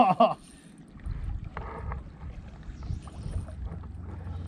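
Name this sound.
voice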